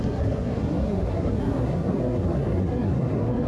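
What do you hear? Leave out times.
Steady rush of breaking surf with wind buffeting the microphone.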